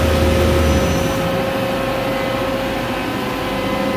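Hwacheon CNC lathe running, a steady mechanical hum with a constant high whine through it. A deeper hum is stronger for about the first second and then drops away.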